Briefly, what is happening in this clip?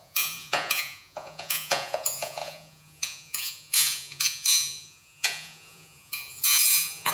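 Metal spoon scraping and clinking against a ceramic bowl as mashed purple sweet potato is scooped out: a string of irregular short scrapes and knocks.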